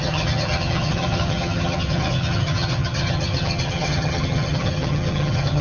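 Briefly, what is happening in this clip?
A 1968 Chevelle's big-block 396 V8 idling steadily, with a deep, even exhaust rumble.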